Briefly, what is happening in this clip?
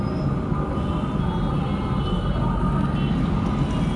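Steady background street noise of road traffic.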